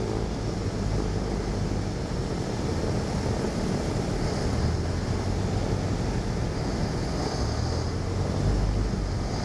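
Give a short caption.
Cessna 172's piston engine and propeller running at reduced power on final approach, heard inside the cockpit under steady airflow and wind noise.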